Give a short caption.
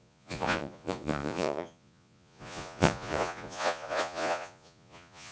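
Someone rummaging through a cupboard for a lure: irregular bumps, clatters and rustles as items on the shelves are shifted and handled.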